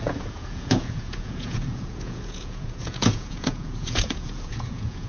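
Scattered knocks and rattles from a mini trampoline's frame and cords as it is handled and pushed into a car, over a steady low rumble.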